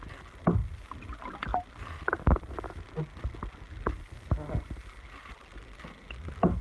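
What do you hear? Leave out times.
Audio from an iPhone 7's own microphone held underwater.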